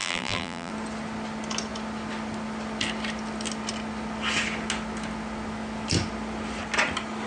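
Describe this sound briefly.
Small clicks, taps and scrapes of a repair tool and fingers handling the parts of an opened Sony Xperia XZ1 phone as its charging port is lifted out.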